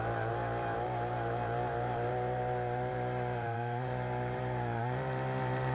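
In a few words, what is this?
earth auger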